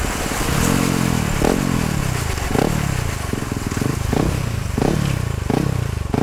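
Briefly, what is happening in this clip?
Yamaha WR155R's single-cylinder four-stroke engine under way.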